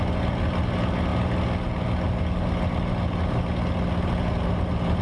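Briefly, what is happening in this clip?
Spitfire's Rolls-Royce Merlin V12 engine running steadily, heard from inside the cockpit as the aircraft descends to land.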